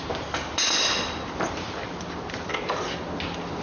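A sharp metallic clank, two quick hits with a short ring about a second in, with lighter knocks and clicks as the ribbed accessory belt is worked off the engine's pulleys.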